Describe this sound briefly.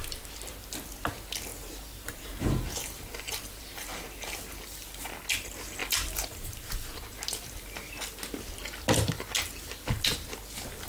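Close-up eating sounds: wet chewing and lip smacks with scattered sharp clicks, as rice and mutton curry are mixed by hand and eaten with the fingers. A faint low hum runs underneath.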